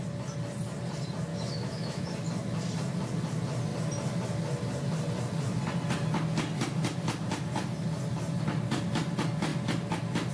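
Steady low mechanical drone of heavy machinery running. A fast, even clatter of clicks joins it about six seconds in.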